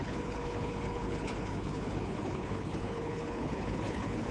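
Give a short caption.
Mahindra Balkar tractor-mounted combine harvester cutting rice.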